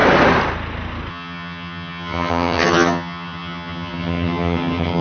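Minibus side door: a rushing slide of noise, then a sharp slam about two and a half seconds in as the door shuts, with the van's engine running low and steady underneath.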